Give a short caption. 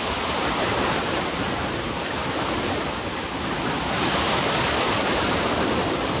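Adriatic Sea waves washing in on the beach, rising and falling in slow surges; four waves come in.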